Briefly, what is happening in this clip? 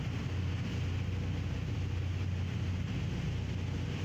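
Lomprayah high-speed ferry's engines running at cruising speed, a loud, steady low drone, with the rush of the churning wake and wind on the microphone.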